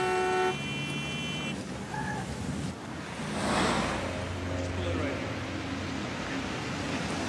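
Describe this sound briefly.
Car horns honking as a car pulls into traffic.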